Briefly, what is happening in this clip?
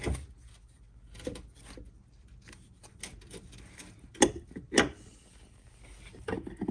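Scattered clicks, knocks and rubbing of metal and rubber as a new front engine vacuum mount is worked into place by hand and a nut is started on its top stud, with a few sharper knocks among them.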